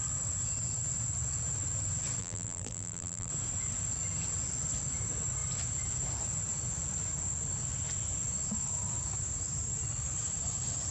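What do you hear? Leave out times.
A steady, high-pitched insect drone over a low, even rumble.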